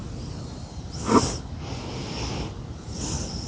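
A person breathing through the nose: two short, quiet breaths about two seconds apart, over low room noise.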